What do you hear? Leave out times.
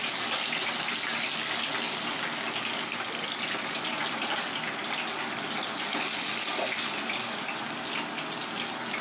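Breaded fish cutlets deep-frying in hot oil.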